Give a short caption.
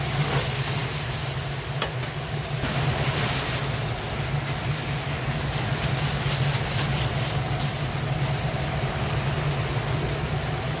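Julienned carrots and meat frying in oil in a large cast-iron kazan, the zirvak stage of plov, sizzling steadily. The sizzle swells in hissing bursts as a metal skimmer stirs and scrapes through them, with a few sharp knocks. A low steady hum runs underneath.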